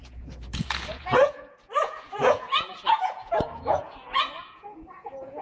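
German Shepherd barking over and over, about a half-second apart, while it waits at the start line of an agility run.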